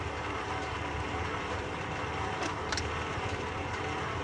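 Carroll & Jamieson 16 x 60 inch engine lathe running, a steady geared hum from its headstock and gear train. Two short sharp clicks a little past halfway.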